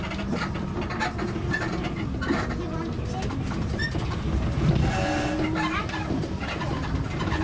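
Outdoor ambience: a steady low rumble with scattered, indistinct distant voices.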